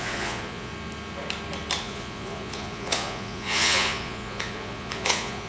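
A few light clicks and knocks of tools being handled, and a short rustle about three and a half seconds in, over a steady low hum.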